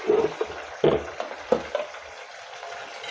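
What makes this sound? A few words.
simmering pot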